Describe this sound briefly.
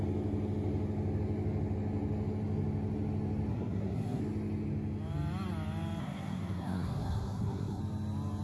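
An engine running steadily.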